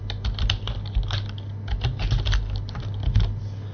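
Typing on a computer keyboard: a quick, uneven run of key clicks that stops about three and a half seconds in.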